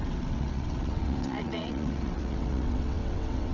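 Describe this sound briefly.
Motorboat engine running at a steady pitch as the boat moves along the river.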